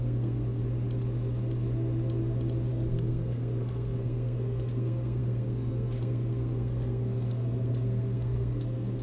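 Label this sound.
computer mouse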